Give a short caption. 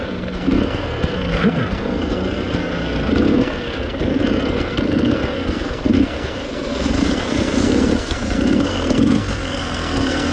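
Hard enduro motorcycle engine running hard under constant throttle changes while riding off-road, its note rising and falling again and again, with some clatter.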